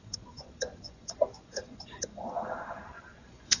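Kahoot quiz countdown timer ticking faintly at about three ticks a second as the clock runs down to zero, stopping a little over two seconds in. A brief soft rush follows, and a sharp click comes near the end.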